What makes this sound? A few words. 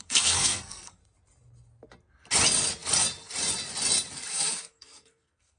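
power drill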